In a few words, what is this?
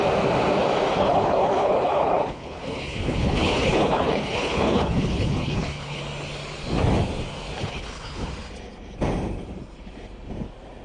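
pressure washer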